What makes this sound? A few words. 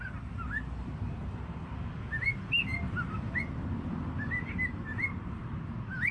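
cockatiel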